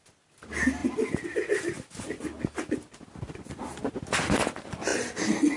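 A dog panting and chewing at close range, starting after a short pause: irregular clicks and rustles with heavy breathing, and a louder burst a little past the middle.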